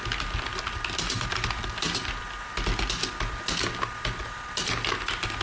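Typing on a computer keyboard: a run of irregular key clicks, some strokes louder than others.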